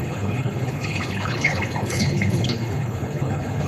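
Cooking oil being poured into an empty non-stick karahi: a liquid trickle and splash, busiest in the middle, with a small click about one and a half seconds in.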